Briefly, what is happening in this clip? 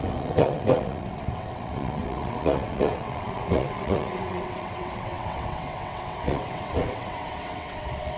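Electric train running along a station platform.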